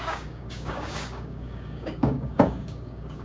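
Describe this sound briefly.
Kitchen clatter.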